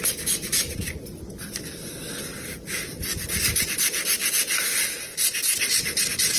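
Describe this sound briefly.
Felt-tip marker drawing quick, short hatching strokes on watercolor paper.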